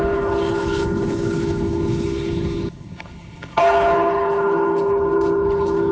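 A monastery church bell in its belfry, struck twice about four and a half seconds apart in a slow toll. Each stroke rings on with a cluster of steady tones; the first ring cuts off suddenly.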